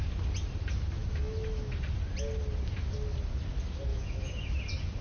Birds Zárate, Argentiana
Field recording, was done with Zoom H6. You can hear beautiful nature far away from the city.
Birds, Peaceful, Field-recording, Environment, Forest, Nature